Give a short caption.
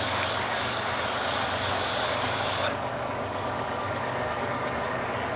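Steady low engine rumble with a hiss above it.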